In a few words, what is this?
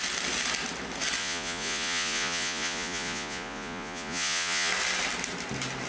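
burning chemical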